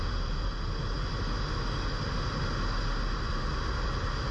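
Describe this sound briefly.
Ford Fiesta mk8's 1.5 TDCi four-cylinder turbodiesel, stage 1 remapped, driving at a steady pace: a loud, even rumble of engine and road noise with a constant hiss over it.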